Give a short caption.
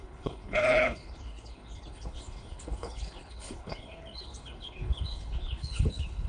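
Sheep and goats of a mixed flock bleating.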